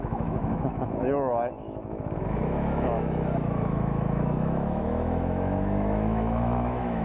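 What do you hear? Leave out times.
Motorcycle engine running as the bike rides along, its revs climbing and dropping back several times as it accelerates and shifts gear.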